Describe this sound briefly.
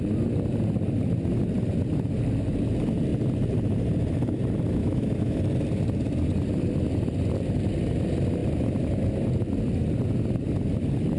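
Motorcycle engines running at low parade speed, the rider's own Yamaha XJ among a group of bikes close by: a steady low rumble without a break, heard from a helmet-mounted camera.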